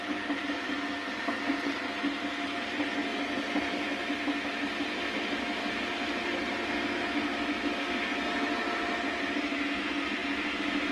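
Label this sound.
washing machine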